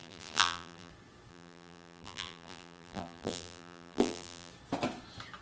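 Light clicks, clacks and rustles of small plastic parts and packaging being handled as a fireplace remote kit's receiver, batteries and bags are unpacked. About six separate knocks, the sharpest about three-quarters of half a second in.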